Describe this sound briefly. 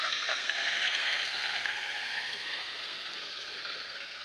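A train passing.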